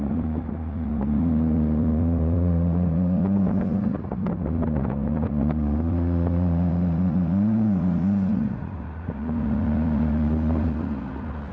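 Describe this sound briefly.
Subaru WRX STI's turbocharged flat-four, heard through a Tomei Expreme titanium single-exit exhaust, accelerating through the gears.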